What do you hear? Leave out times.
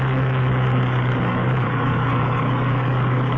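Motorcycle engine running steadily at highway speed under throttle.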